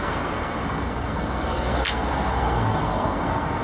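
A single sharp click about two seconds in as the plastic combination switch and clock spring are handled on the steering column, over a steady low rumble and hiss of background noise.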